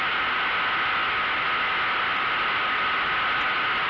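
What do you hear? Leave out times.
RC flying wing's motor and propeller running steadily at constant pitch, a whine over heavy wind rush on the onboard camera.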